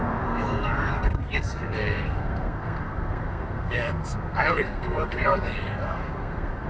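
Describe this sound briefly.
Steady low road and engine rumble inside a moving car's cabin, with faint, indistinct voice sounds at times.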